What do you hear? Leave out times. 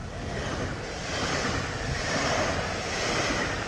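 BLS electric push-pull passenger train passing close by at speed.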